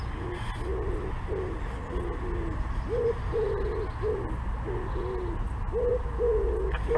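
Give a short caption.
A pigeon cooing.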